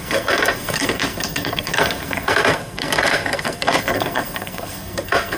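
Hand screwdriver turning the fixing screw that holds a LOQED lock cylinder in the door, making a run of small, irregular clicks.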